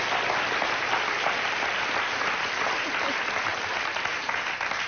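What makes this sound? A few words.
audience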